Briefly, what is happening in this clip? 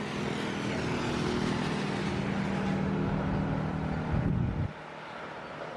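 Twin jet engines of an Airbus A320 airliner running at takeoff power during its takeoff roll, a steady jet roar with a low hum.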